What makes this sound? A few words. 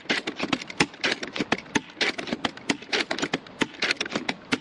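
clicks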